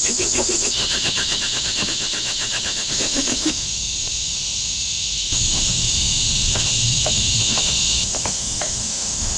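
A steady, high-pitched chorus of insects buzzing. A few light clicks and scrapes come from a blade cutting into a wooden pole.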